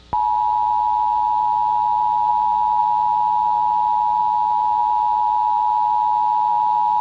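Emergency Alert System attention signal: a steady two-tone alarm of about 853 Hz and 960 Hz, starting about a third of a second in. It announces an emergency broadcast, here a National Weather Service flash flood warning.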